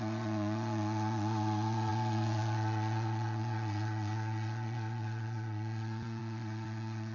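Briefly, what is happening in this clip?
Small two-stroke engine of a backpack power duster running steadily at a constant pitch while it blows granular fertilizer out through its long discharge tube.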